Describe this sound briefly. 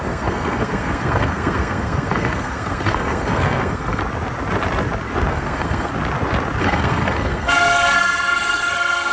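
Mount Washington Cog Railway train climbing.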